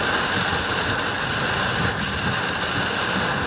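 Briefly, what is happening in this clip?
Torrential rain beating on a car's roof and windscreen, heard from inside the cabin as a steady, dense hiss, with the car's engine and tyres running low underneath.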